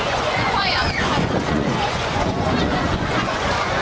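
Wind buffeting the microphone in a steady low rumble, with the faint voices of a crowd behind it.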